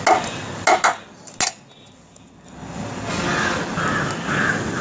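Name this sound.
crow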